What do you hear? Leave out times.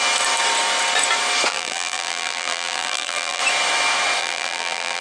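Metal clinks and clicks from a cam bearing installer bar being fitted into the cam tunnel of an LS engine block, over a steady shop hum.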